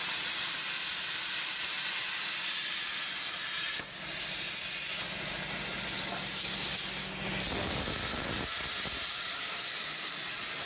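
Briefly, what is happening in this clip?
CNC plasma cutting torch cutting steel plate: the loud, steady hiss of the plasma arc and its air jet.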